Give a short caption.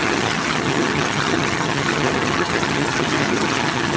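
A small snowmelt-fed mountain brook running steadily over rocks and little cascades, a continuous rush and splash of water.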